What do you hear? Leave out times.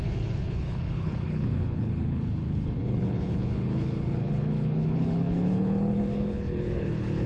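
Motorcycle engine running continuously under way, its pitch rising and falling as the throttle is opened and closed.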